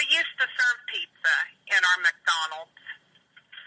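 Speech only: a person talking over a telephone line, with a short pause about three seconds in.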